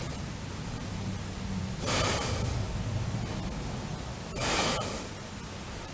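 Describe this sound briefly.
A man breathing audibly while holding a deep yoga bind.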